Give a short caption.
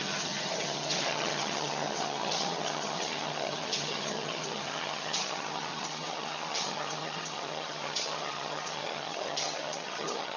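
Mash of wet grain and wort poured from a stainless steel pot into a metal sieve over a bucket, the liquid splashing and draining through steadily as the first runnings are strained off, with a few short clicks along the way.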